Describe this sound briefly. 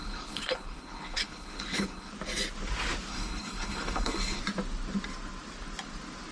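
Irregular light clicks and taps as a metal thermos and its cup are handled.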